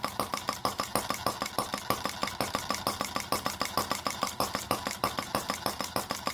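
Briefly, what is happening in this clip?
Stirlingkit R18 miniature Benz engine, a single-cylinder model gasoline engine, running steadily.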